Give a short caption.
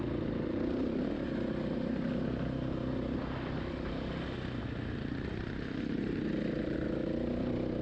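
Single-cylinder enduro motorcycle engine running while riding off-road, its pitch rising and falling with the throttle.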